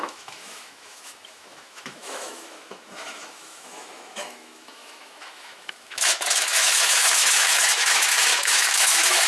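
Aluminium foil crinkling loudly as it is peeled off a baked cake pan, starting about six seconds in. Before that, only a few faint knocks as the pan is lifted out of the oven.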